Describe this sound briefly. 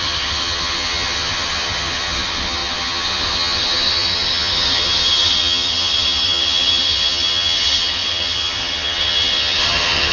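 Eurocopter EC135T3 helicopter starting up.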